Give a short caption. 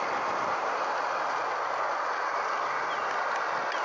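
G scale model Class 66 diesel locomotive running along garden railway track: a steady whir of its electric motor, gears and wheels on the rails, with scattered clicks from the wheels over the rail joints.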